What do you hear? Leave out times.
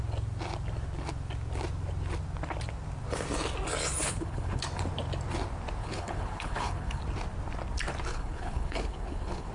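Close-miked chewing of raw bitter melon: crisp, crackly crunches and wet mouth sounds.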